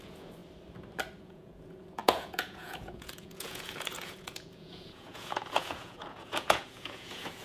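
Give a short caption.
Disposable takeout breakfast containers being opened and handled: a plastic clamshell lid and paper food boxes with plastic windows crinkling, with irregular sharp clicks and taps.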